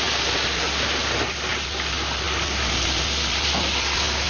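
Truck engine running steadily, a constant low hum under an even hiss.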